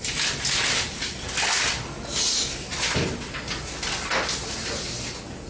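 Pages of a paper workbook being leafed through and handled: a string of short paper rustles, with a soft knock about halfway through.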